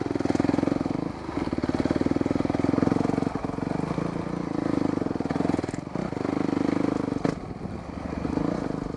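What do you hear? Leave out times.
Dirt bike engine running with revs rising and falling as the throttle is worked over rough ground, dropping back to a lower, quieter note a few times.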